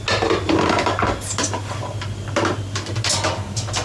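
A spoon clinking and tapping against a small glass jar in irregular short strokes as a thick face-mask mixture is stirred by hand.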